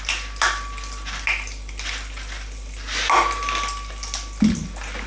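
Crackle bath colour powder being tipped from a sachet into a glass bowl of warm water while a packet is handled, giving about four sharp clicks and crackles spread over a few seconds against a quiet background.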